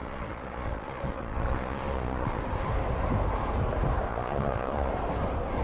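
Wind buffeting an action-camera microphone on a moving bicycle, with a low, uneven rumble of tyres on pavement and a faint steady hum underneath.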